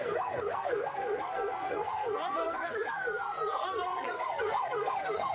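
Two vehicle sirens sounding at once: one in a fast yelp, rising and falling about three times a second, the other in a slower wail that climbs about two and a half seconds in and then sinks back.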